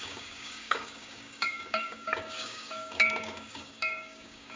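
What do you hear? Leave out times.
Chilies, onion and spices frying and sizzling in oil while a spoon stirs and scrapes the pan.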